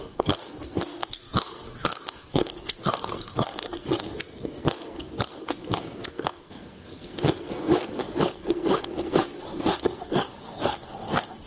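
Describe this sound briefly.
Close-miked eating of passion fruit seeds: rapid crisp crunches and crackles as the seeds are bitten and chewed.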